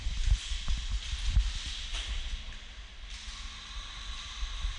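Footsteps and gear handling noise of an airsoft player moving on a concrete floor: a few soft thumps in the first couple of seconds, then quieter.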